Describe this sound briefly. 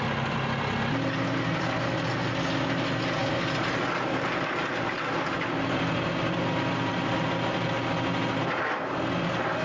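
John Deere utility tractor's diesel engine running steadily while the grapple loader works.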